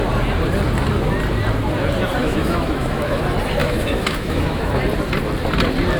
Place des Augustins, Aix-en-Provence - weekend ambience
weekend ambience at Place des Augustins, mild temperture, many people are on the street, short walk around the place
(PCM D50, OKM2)